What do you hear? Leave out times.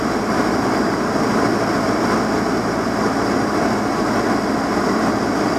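Van's RV-7A's piston engine and propeller droning steadily, heard from inside the cockpit with rushing air noise.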